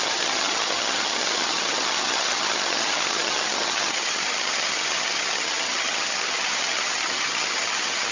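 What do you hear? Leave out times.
Rain falling on a creek pool: a steady hiss of rain and running water.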